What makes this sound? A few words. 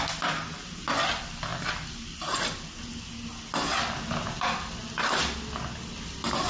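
spoon stirring pan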